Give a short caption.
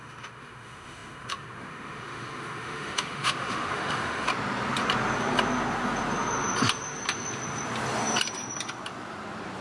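Scattered clicks and clinks of a hand tool and small metal parts being worked on a carburetor's fittings, over a low, steady hiss.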